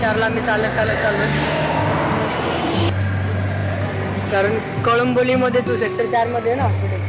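Road traffic on a busy street, a steady low rumble of vehicles, with voices talking over it. The sound changes abruptly about three seconds in.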